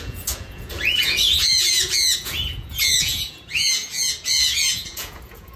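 Parrots squawking: a quick run of shrill, arching calls, about three a second, starting about a second in and easing off near the end.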